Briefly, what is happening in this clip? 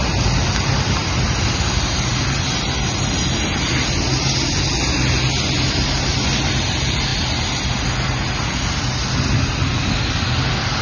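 Street traffic on wet roads.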